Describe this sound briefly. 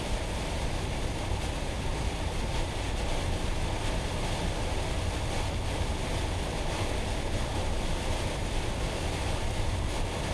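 Steady noise inside a Citroën Jumper van's cab at motorway speed in a heavy downpour: rain on the windscreen and roof and tyres on the wet road over a low road rumble.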